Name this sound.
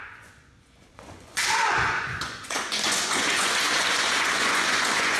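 breaking strike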